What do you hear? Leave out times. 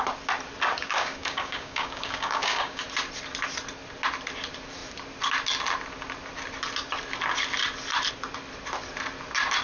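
Raccoon handling a plastic bottle of treats with her paws and teeth, working at its screw cap: irregular quiet clicks, taps and crinkles of the plastic. A faint steady hum sits underneath.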